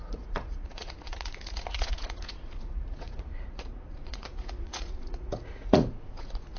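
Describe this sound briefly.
Crinkling and tearing of a shiny purple plastic blind bag being worked open by hand, with scattered crackles.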